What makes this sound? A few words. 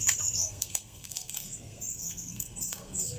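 rooster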